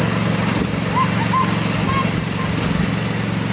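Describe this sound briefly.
Engine of a 7¼-inch gauge miniature railway locomotive running steadily as the train draws away, a low drone that fades a little.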